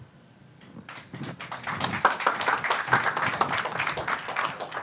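Audience applauding: dense clapping that builds from about a second in and cuts off suddenly near the end.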